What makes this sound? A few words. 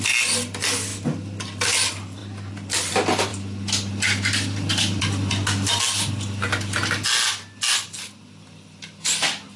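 metal tools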